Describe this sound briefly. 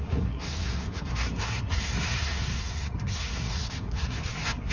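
Cloth rag rubbing along a wooden tool handle, wiping off the excess of a freshly applied pine tar and linseed oil finish. A steady rubbing with a few small knocks.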